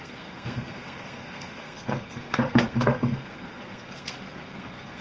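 Light rustling and scattered soft clicks from hands handling loose ground styrofoam and a woven plastic sack, with a short cluster of knocks and rustles about one and a half to two and a half seconds in.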